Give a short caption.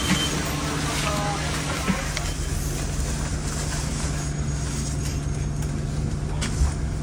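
Shuttle bus engine running with a steady low hum, heard from on board.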